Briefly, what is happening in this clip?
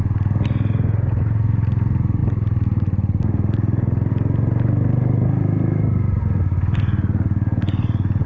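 Motorcycle engine running steadily while riding, picked up close from the bike itself, with a few sharp clicks now and then.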